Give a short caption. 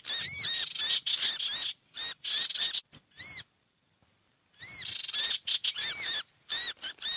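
Bird-lure recording of small birds calling in a dense, busy mix of fast high chirps and trills. It layers a sirtu's rattling 'ngekrek' call, an olive-backed sunbird's noisy chattering and a black-naped monarch's 'kejepit' call, the alarm of a bird caught or pinched, which is meant to draw wary small birds down.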